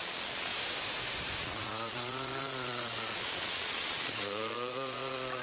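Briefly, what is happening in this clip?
Waterfall pouring down a rock face into a pool: a loud, steady rush of water.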